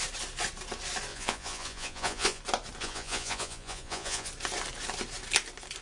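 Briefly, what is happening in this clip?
Cardboard and paper scraps rustling and knocking as they are handled and gathered off a work surface: a dense run of small clicks, scrapes and crinkles.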